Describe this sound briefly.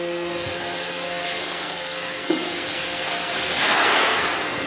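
Hydraulic embossing press's power unit running with a steady multi-tone hum while the ram lifts.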